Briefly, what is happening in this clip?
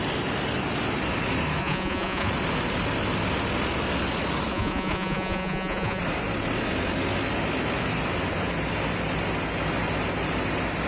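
Mahindra Novo tractor engine running steadily with its belt-driven machinery turning, a constant mechanical drone that does not change in level.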